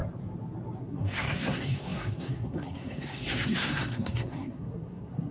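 Hot water streaming off a tilted tea tray and splashing into a ceramic bowl below, swelling louder twice for about a second each.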